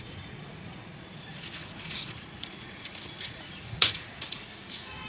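A paper kite being handled: scattered crinkles and taps from its thin paper and bamboo frame, with one sharp snap about three and a half seconds in as the kite is swung, over a steady background hiss.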